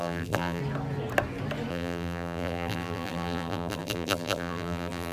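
Wooden muddler knocking and grinding against the bottom of a stainless steel cocktail shaker while muddling mint: a few sharp knocks, one at the start, then about a second apart, and a quick cluster of three near four and a half seconds in, with voices chattering in the background.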